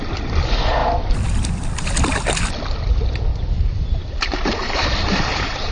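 Hooked bass thrashing and splashing at the water's surface beside a kayak, in several short splashes, over a steady low rumble.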